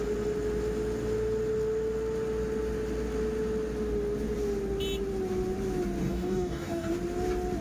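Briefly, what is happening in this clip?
Mobile crane driving, heard from inside its cab.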